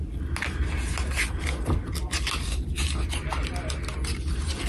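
Light, irregular clicks and short rustles of hands handling small cosmetics packaging, a small cardboard box and its contents.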